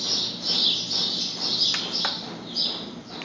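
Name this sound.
bird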